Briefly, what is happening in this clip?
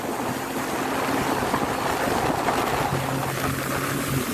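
Jet ski engine running at speed, its pitch shifting with the throttle, over rushing water and wind on the microphone.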